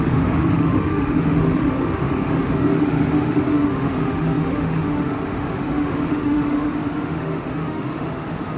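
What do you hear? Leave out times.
Alstom rubber-tyred metro train on Santiago Metro Line 2 running through the station with a steady hum.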